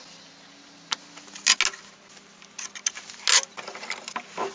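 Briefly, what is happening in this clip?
Thin wooden strips being sanded by hand: a rough spell of rubbing.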